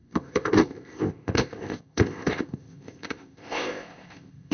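Money being handled in a clear plastic bucket: a quick run of sharp clicks and taps, a short rustle about four seconds in, and one last tap near the end.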